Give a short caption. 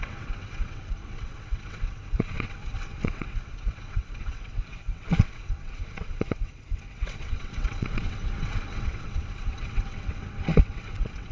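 Mountain bike ridden fast down a dirt and gravel trail: a steady rumble of wind on the microphone and tyres on the ground, with frequent sharp knocks and rattles from the bike over bumps.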